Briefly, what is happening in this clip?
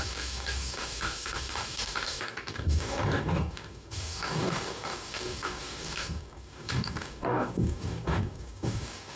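Aerosol spray adhesive (3M Super 77) hissing out of the can in long passes.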